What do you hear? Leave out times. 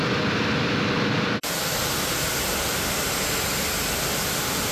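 Pressure-washer jet spraying water from a distance onto a car's waxed paint as a rinse: a loud, steady hiss, with a steady hum under the first part.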